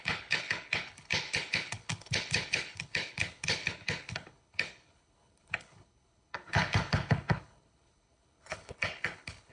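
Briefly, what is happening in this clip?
Kitchen knife chopping peeled garlic cloves on a cutting board.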